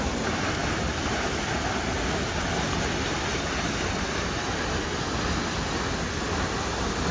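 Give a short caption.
Vernal Fall, a large waterfall, pouring onto rocks close by: a loud, steady rush of falling water and spray.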